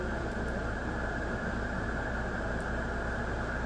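Shortwave receiver audio from an SDRplay receiver tuned to the 20-metre amateur band. It is a steady hiss of band noise through the receiver's narrow voice filter, with a low hum underneath.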